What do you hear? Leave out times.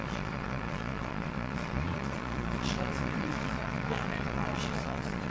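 A Volvo D7C six-cylinder diesel in a Volvo B7L single-decker bus, heard from inside the passenger saloon, running with a steady low hum.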